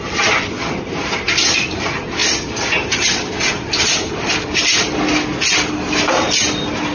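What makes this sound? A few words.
hand tools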